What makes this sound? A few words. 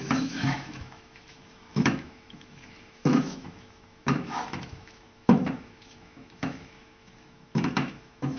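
spatula in wok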